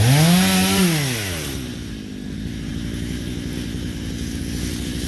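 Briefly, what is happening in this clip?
Stihl MS 250 two-stroke chainsaw idling, revved to full throttle in four short bursts that rise and fall in pitch, cutting brush.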